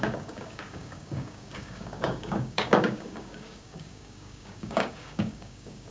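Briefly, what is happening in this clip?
Clothes rustling and the case knocking as they are crammed into a briefcase and the lid pressed down.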